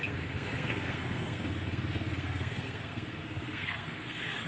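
A motorbike engine running close by, a steady low rumble.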